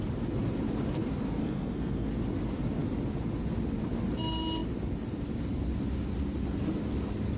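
Steady low rumble of a vehicle driving along a waterlogged road, heard from the moving vehicle. A brief vehicle horn toot sounds about halfway through.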